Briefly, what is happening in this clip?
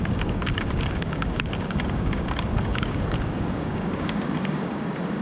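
Steady rain falling during a thunderstorm, with many close drops ticking near the microphone.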